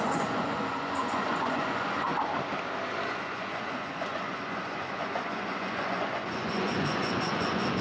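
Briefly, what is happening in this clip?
Train running on the track at a railway station: steady loud rolling noise of wheels on rail.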